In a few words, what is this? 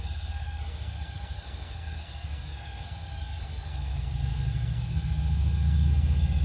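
server fan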